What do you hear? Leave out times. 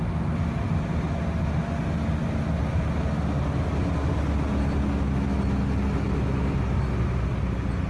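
Diesel engines of John Deere tractors and a forage harvester running as the machines drive past on grass.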